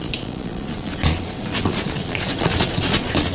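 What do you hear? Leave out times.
Fluffy slime of glue and shaving foam being stirred and poked with a plastic stick in a plastic bowl.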